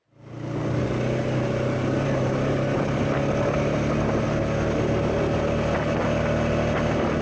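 Four-wheeler (ATV) engine running at a steady speed while riding on a dirt road, with road and wind noise. It cuts in suddenly about half a second in after near silence.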